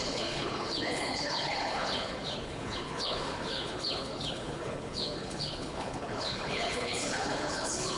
nizza, airport, terminal 1, departure gates & shopping zone
tweeting small birds in the departure zone of the airport, some announcements
soundmap international: social ambiences/ listen to the people in & outdoor topographic field recordings